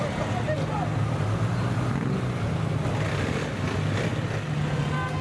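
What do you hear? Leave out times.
Engines of police motorcycles and vans running in city street traffic, a steady low rumble throughout.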